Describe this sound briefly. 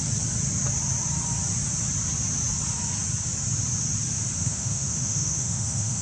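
Steady outdoor ambience: a continuous high-pitched drone over a low rumble.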